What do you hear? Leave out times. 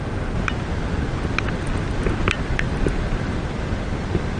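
Raindrops striking a GoPro's waterproof housing: scattered sharp ticks, about eight at irregular intervals.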